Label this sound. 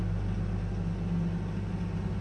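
engine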